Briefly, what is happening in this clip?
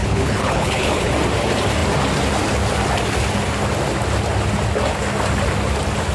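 Small sea waves washing and splashing against concrete tetrapods of a breakwater, with wind rumbling on the microphone and a low steady hum underneath.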